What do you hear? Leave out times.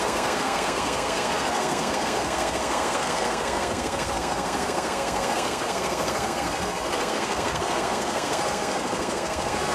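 Helicopter running steadily: a loud, continuous mix of rotor chop and engine noise heard from the cabin.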